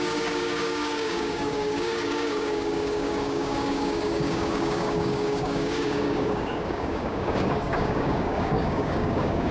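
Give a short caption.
Tweetsie Railroad No. 12 steam locomotive's chime whistle sounding one long, several-note blast with slight dips in pitch.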